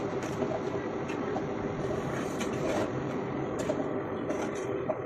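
A steady hum from an induction cooktop's cooling fan, with a faint low tone in it, while a steel spoon stirs thick gravy in a nonstick pan, clinking and scraping against the pan a handful of times.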